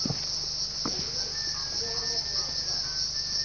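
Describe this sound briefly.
Steady, high-pitched shrilling of a chorus of forest insects.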